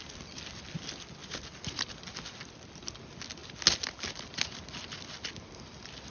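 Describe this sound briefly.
Knife carving a roast pork joint and its crackling on a wire grill rack over a campfire: quiet tearing and scattered crackles and clicks.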